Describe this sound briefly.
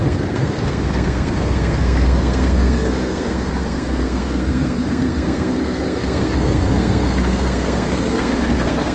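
JEP 0-scale tinplate electric locomotive running on three-rail tinplate track, a steady rattling clatter of metal wheels on tin rails with a low hum underneath.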